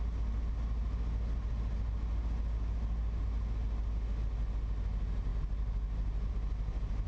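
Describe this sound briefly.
Piper PA-28-140 Cherokee's four-cylinder Lycoming engine and propeller running steadily in flight, heard from inside the cabin.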